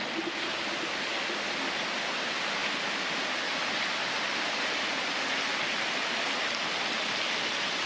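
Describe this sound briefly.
Steady rush of water from a tiered waterfall and the stream running over rocks below it.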